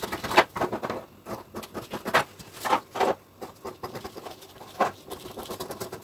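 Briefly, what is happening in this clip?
Scissors cutting through several folded layers of tulle along a paper pattern: a run of irregular short snips with crisp rustling of the net and paper.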